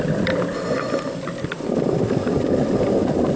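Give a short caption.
A scuba diver breathing underwater.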